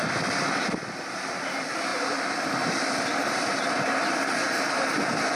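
Westland Sea King twin-turbine helicopter hovering, its rotor and turbine noise steady and loud, with a short dip just before a second in.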